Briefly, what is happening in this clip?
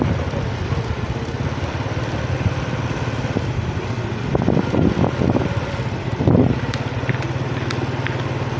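Small motorbike engine running steadily while riding slowly along a street.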